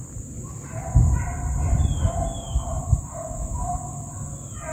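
Beagles baying as they run a rabbit's trail: a string of drawn-out bawls from about a second in, with another near the end, over a steady high insect drone. A couple of low thumps on the microphone.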